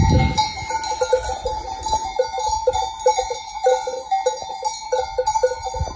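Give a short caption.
Many bells worn by a grazing sheep flock clanking irregularly and overlapping, several different bell pitches ringing at once.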